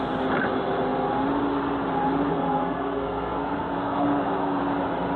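Excavator running at work: a steady engine drone with a hydraulic whine that rises and falls a little as the machine moves. There is a brief knock about half a second in.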